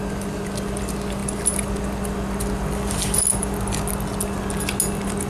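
A dog's collar tags clinking and jingling lightly as it moves about, a few small clinks spread through, with the loudest cluster a little past halfway, over a steady low hum.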